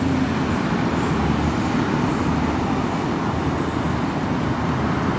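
Steady road traffic: cars driving through a junction, a continuous rush of engines and tyres.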